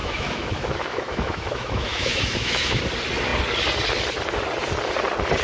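Wind and handling noise on the phone's microphone: a steady hiss with small crackles and rustles, swelling three times like gusts.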